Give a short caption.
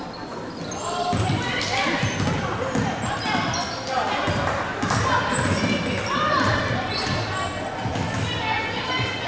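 A basketball dribbling on a hardwood gym floor during a game, with players and spectators shouting and talking throughout, echoing in the large gymnasium.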